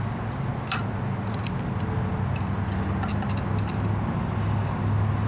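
Small metallic clicks and ticks of a screwdriver and feeler gauge working on a Vespa 400's contact-breaker points, with one sharper click about a second in, over a steady low hum.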